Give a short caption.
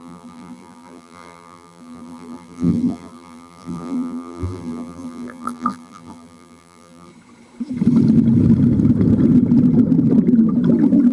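Swimming pool heard underwater: the muffled splashing and bubbling of a swimmer's freestyle strokes, with swells as strokes pass.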